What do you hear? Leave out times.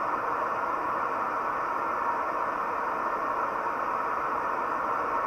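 Camp Chef Mountain Series Stryker canister stove's gas burner running at full flame as it heats water in its pot: a loud, steady, even hiss that does not change.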